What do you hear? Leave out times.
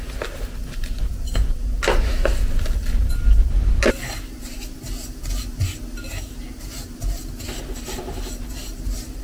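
Kitchen prep sounds: a knife cutting fresh strawberries.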